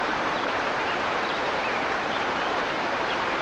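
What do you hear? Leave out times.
Mountain creek flowing: a steady rush of water with small splashes scattered through it.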